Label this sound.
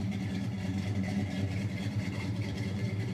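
car engine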